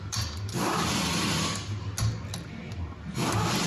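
A 10 mm socket wrench working a bolt on the engine: sharp clicks and rasping ratchet and metal scraping noises. The worn 10 mm tool is not gripping well.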